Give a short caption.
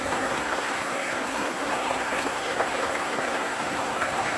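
Water of a shallow, rocky stream running over stones and pebbles, a steady, even rush.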